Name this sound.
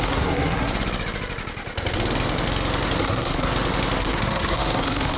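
lawnmower engine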